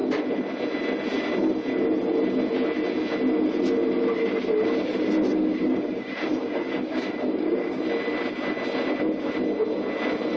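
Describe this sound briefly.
DB Class 420 electric multiple unit running, heard from inside the driver's cab.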